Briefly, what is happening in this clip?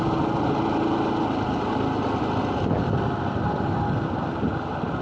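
Motorcycle engine running at low riding speed, with wind and road noise.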